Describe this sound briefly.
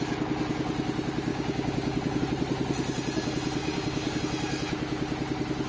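Sawmill machinery running steadily with an engine-like drone.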